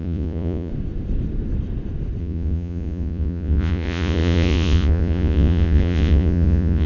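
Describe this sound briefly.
Airflow buffeting the microphone of a pole-held camera in paraglider flight: a loud, steady rumbling wind noise.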